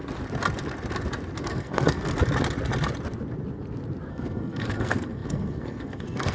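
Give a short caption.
Enduro mountain bike riding fast down a rough dirt and rock trail: a continuous rumble of tyres on the ground with frequent knocks and rattles as the bike takes the bumps.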